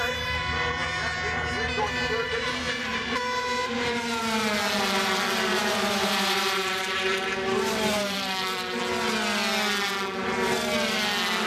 Castle Donington, UK - British Motorcycle Grand Prix 2002 ... 125 ...
125cc motorcycle race ... part one ... Starkeys ... Donington Park ... race and associated noise ... Sony ECM 959 one point stereo mic to Sony Minidisk ...
Derby, UK, 14 July 2002, 11:00